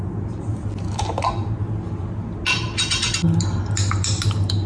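A spoon clicking, tapping and scraping against a dish and plate while sambal is served, in a quick cluster of small clicks over the second half, over a low steady hum.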